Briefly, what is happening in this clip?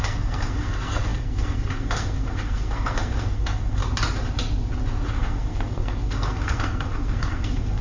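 Folded origami paper of a masu box rustling and crackling as hands press and slide the pieces together, with irregular small clicks throughout over a steady low hum.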